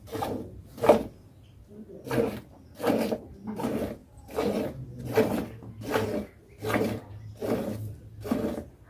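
Hand-milking a cow: rhythmic squirts of milk from the teat hitting the milk already in a steel pail, about one and a half squirts a second, with a brief pause about one and a half seconds in.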